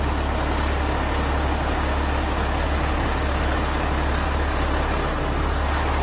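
Diesel engine of a 75-ton rotator tow truck running steadily with a deep, even rumble.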